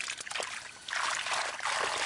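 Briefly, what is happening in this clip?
Water splashing and trickling: a few short splashes.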